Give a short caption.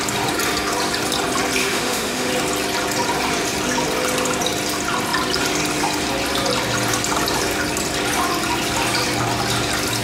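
Aquarium water bubbling and trickling steadily, with small drips and splashes, from an air line's bubbles breaking at the surface of the tank. A faint steady hum runs underneath.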